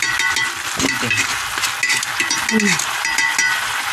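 Marinated chicken sizzling in its sauce in a pot as the sauce cooks down to thicken, with a steady hiss. A utensil clicks and scrapes against the pot several times as the chicken is stirred and turned.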